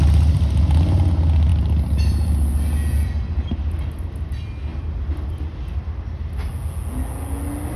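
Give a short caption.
Freight train cars rolling past: a steady low rumble of steel wheels on rail, with a few sharp clanks.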